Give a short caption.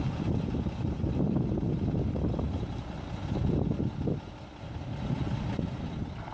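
Mack E7 12.0-litre inline-six turbo diesel of a 1997 Mack CH613 truck tractor running as the truck drives across a gravel lot, its engine note rising and falling with throttle.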